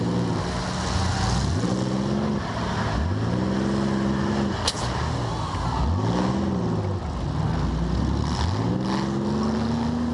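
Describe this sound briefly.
Demolition derby car's engine heard from on board, revved hard over and over.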